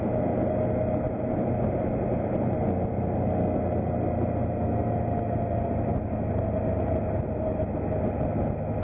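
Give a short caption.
Motorcycle engine running at a steady cruising speed, its note rising and falling gently through the bends, over a continuous rushing noise of wind and road.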